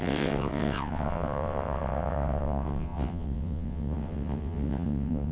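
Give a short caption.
Drift car's engine revving up and down hard while the tyres squeal and skid through a drift, heard from inside the cabin.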